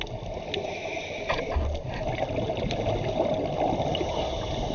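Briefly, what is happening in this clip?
Muffled underwater rush through an action camera's waterproof housing.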